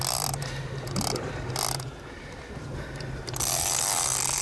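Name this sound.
fishing reel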